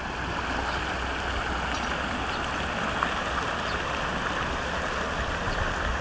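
Steady rushing of a fast mountain river.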